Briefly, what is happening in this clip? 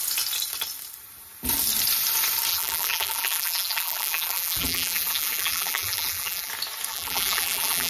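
Cumin seeds and thin potato slices frying in hot oil in a non-stick kadai.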